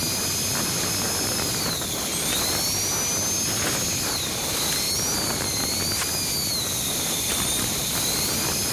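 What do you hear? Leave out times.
Heybike Ranger S electric bike under way: a high motor whine that rises and falls in pitch as the bike speeds up and slows. It sits over a steady rush of wind and tyres on pavement, with a few light clicks.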